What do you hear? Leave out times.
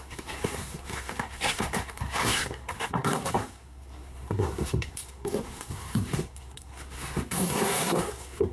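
A cardboard mailer being handled and opened by hand: irregular rustling, scraping and light knocks.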